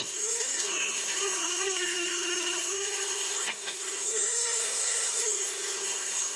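Dremel rotary tool with a small wheel spinning at high speed, a steady high whine as it grinds rust off an outboard's rocker cover. The pitch dips briefly about three and a half seconds in and rises a little just after.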